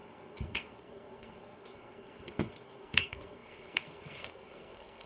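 Cat scrambling and playing on a tile floor: scattered light clicks and a few soft thumps, with a quick run of sharp clicks near the end as it dashes off.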